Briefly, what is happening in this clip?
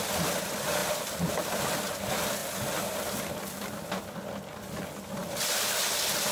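Small powered rice thresher running steadily with a constant hum.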